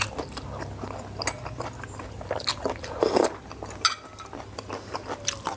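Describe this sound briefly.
Close-up eating sounds: chewing and crunching on fried corn fritters, with irregular wet clicks and crackles, and fingers scraping food through sambal in a stone mortar. A steady low hum runs underneath.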